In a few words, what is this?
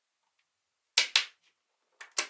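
magnetic balls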